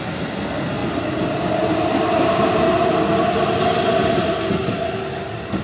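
Keihan electric train running through the station: a steady rumble of wheels and running gear with a faint whine, growing louder to a peak about two and a half seconds in and then fading. A couple of sharp clicks sound near the end.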